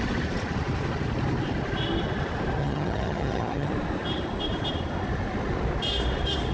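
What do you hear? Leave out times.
Busy city street traffic: a steady wash of road noise from passing cars and trucks with a low engine rumble underneath.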